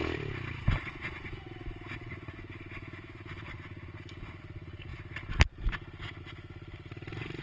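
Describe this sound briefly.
Kawasaki KLX110 pit bike's small single-cylinder four-stroke engine running while the bike is ridden over a dirt trail, with clatter and knocks from the bumps.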